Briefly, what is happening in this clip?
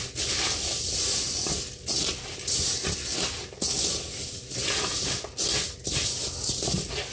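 A spatula stirring a sticky oat, honey and peanut butter granola mixture in a stainless steel bowl.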